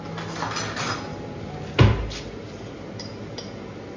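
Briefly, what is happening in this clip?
Cutlery rattling in an open kitchen drawer.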